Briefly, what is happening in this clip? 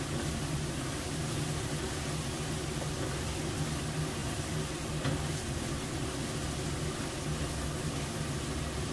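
Blended chili balado paste sizzling in a wok as it is sautéed and stirred with a spatula, over a steady low hum.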